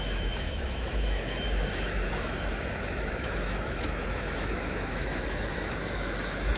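Egg bhurji sizzling in a steel pan over a gas burner, with a metal spatula scraping and tapping against the pan a few times. A steady low rumble runs underneath.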